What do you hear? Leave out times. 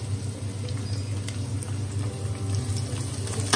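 Sliced onions and curry leaves sizzling in hot oil in a stainless steel pan, stirred with a metal spoon.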